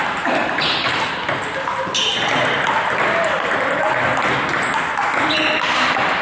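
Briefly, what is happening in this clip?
Table tennis balls clicking off bats and tables in rallies, the irregular hits coming from more than one table, with people talking in the hall throughout.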